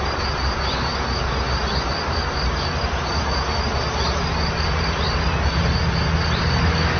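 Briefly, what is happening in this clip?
Honeybees buzzing as they fly in and out of a Warré hive entrance.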